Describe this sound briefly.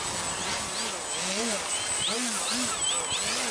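Electric motor and propeller of a foam RC aerobatic plane, its whine rising and falling in pitch in short repeated surges as the throttle is worked, over a thin steady high whine.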